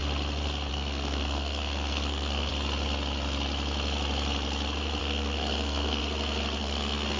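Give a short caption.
Ford TW-25 tractor's turbocharged six-cylinder diesel engine running steadily under load as it pulls a mounted plough through heavy, wet ground.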